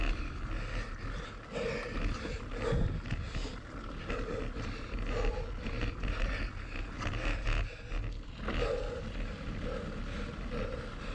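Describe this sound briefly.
Mountain bike riding down a dirt singletrack: tyres rumbling over the packed dirt and leaf litter, the bike rattling over bumps, and wind buffeting the action camera's microphone.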